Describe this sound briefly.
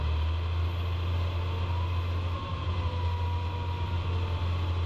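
John Deere 7250R tractor's six-cylinder diesel engine running at road speed, heard close to its exhaust stack: a steady low drone with a whine that drifts up and down in pitch.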